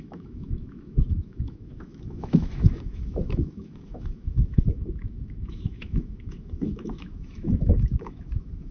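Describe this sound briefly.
Small waves lapping and knocking against a kayak hull, heard as irregular low thuds.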